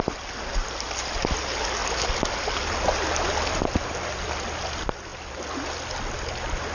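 Shallow creek water running over rocks, with a sharp knock about once a second from the footsteps of someone wading in rubber boots. The knocks stop a little past halfway, and the water sound dips briefly after the last one.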